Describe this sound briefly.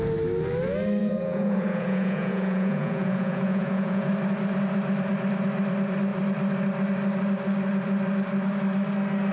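Brushless motors of an FPV quadcopter spinning 5-inch Azure Power 5150 props on a 5S battery, heard through the onboard camera.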